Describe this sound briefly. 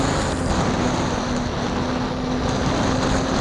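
Onboard sound of a radio-controlled model airplane landing: wind rush and a steady motor tone that drops slightly and fades out.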